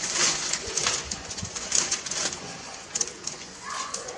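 Kitchen knife cutting between the bones of a rack of raw pork ribs on a wooden board: a run of short scraping strokes, with a dove cooing faintly in the background.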